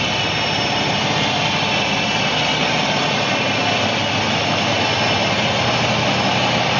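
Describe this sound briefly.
Heavy-truck diesel engine of a Freightliner Century semi tractor running as the tractor drives off and turns, a steady engine noise with a steady high-pitched whine over it.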